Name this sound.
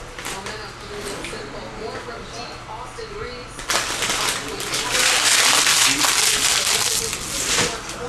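card wrapper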